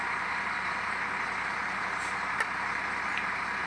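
Heavy diesel engine of a wheel loader running steadily, with a faint tick or two, during an attempt to tow a crashed dump truck.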